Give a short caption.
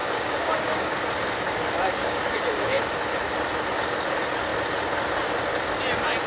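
A heavy truck's engine running steadily.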